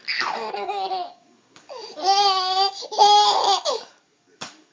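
Baby laughing in two high-pitched fits: a short one just after the start and a longer, louder one from about two to four seconds in. A brief sharp click follows near the end.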